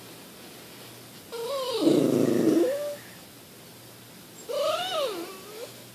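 A schnauzer whining twice, as the crying she does whenever her owner leaves for work. The first whine is longer, about a second in length, with a rougher, lower middle; the second, near the end, is shorter and rises and then falls in pitch.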